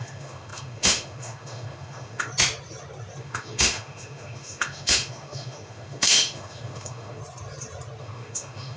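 Five sharp knocks, about one every second and a bit, as the flat of a wooden spatula is smacked down on garlic cloves on a cutting board to crush them, with softer handling of the cloves after the last one.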